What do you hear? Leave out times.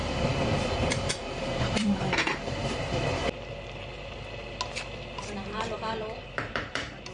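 Wooden spatula stirring chopped spinach and potatoes in a cooking pan, with scraping and scattered knocks against the pan.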